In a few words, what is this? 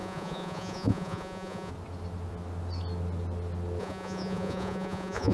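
birds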